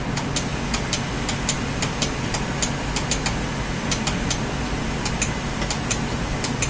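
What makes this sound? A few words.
computer mouse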